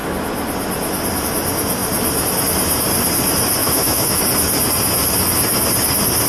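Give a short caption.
Night chorus of crickets and tree frogs from a phone recording played back.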